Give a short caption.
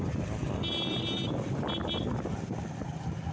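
Motorcycle running as it is ridden along a street, with steady engine, wind and road noise.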